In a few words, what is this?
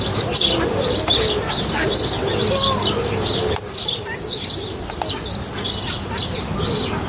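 birds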